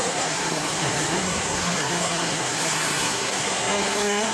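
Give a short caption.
Induction hardening machine running: a steady, even hiss with a faint steady high tone and a low hum, as quench water sprays onto the heated part inside the machine's clear guard.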